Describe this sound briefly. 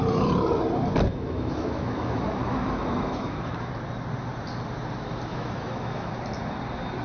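Steady street and traffic noise.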